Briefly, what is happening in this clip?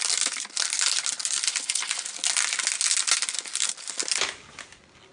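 Thin 160 latex modelling balloons being twisted and pressed together in the hands.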